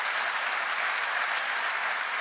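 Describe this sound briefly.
Audience applauding steadily, many hands clapping in a large auditorium.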